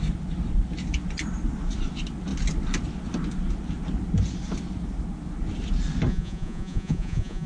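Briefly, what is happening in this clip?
Scattered faint clicks and light rattles of plastic interior door trim as the Fiat Scudo's inside door handle is worked free of the door card, over a low steady hum.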